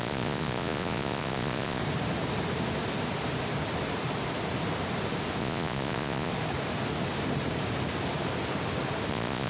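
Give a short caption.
Water overflowing a reservoir dam and pouring down the spillway, a steady even rush.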